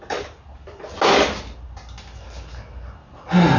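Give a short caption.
Plastic and metal parts of a photocopier's document feeder being handled and pried during disassembly: irregular clicks, knocks and rattles.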